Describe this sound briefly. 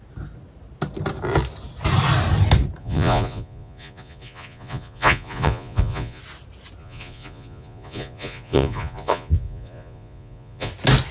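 Sliding paper trimmer's blade run through thick embossed paper.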